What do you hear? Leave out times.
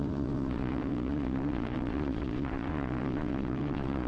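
Yamaha Ténéré 700's parallel-twin engine running under way at fairly steady revs; the note rises slightly.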